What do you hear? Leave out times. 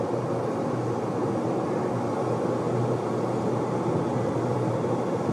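Shanghai Metro subway train running, a steady rumble that grows slightly louder.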